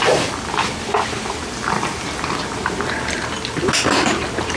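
A dog and a cat eating dry kibble from bowls set in a terrazzo feeding stand: scattered crunching and clicks of food and teeth against the bowls, with a louder clatter about four seconds in.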